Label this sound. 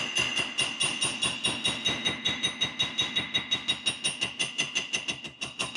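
hammer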